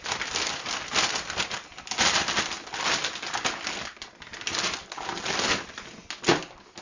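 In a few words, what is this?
plastic bag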